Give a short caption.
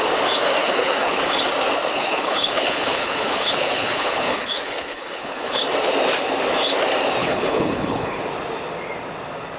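Amtrak passenger train approaching with a low rumble.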